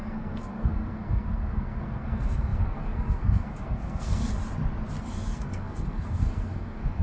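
Hands handling crocheted yarn pieces and a yarn needle: soft rubbing and rustling over a steady low rumble, with a couple of brief swishes about halfway through.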